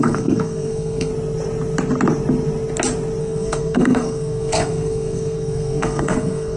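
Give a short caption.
Plastic lids with built-in sticks being pressed onto the cups of a plastic ice-lolly mould: about ten light, irregular plastic clicks and taps, over a steady low hum.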